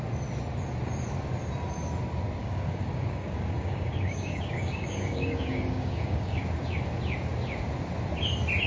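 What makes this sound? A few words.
bird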